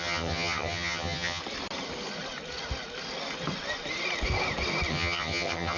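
Small fishing boat's hull and gear: scattered faint knocks and a few dull thumps, as of feet, rods or tackle bumping the boat.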